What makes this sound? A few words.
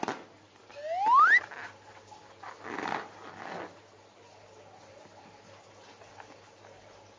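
balloon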